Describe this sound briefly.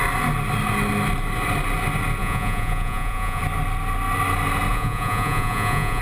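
Triumph Tiger 955i's three-cylinder engine running on the move at a fairly steady engine speed, with wind noise on the microphone.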